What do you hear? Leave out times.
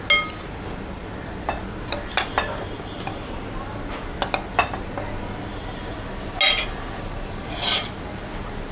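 Metal spoon clinking and tapping against glass mixing bowls as sifted dry ingredients are scraped from one bowl into another. Scattered sharp clinks.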